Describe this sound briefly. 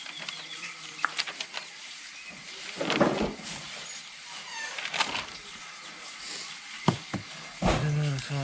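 Outdoor ambience.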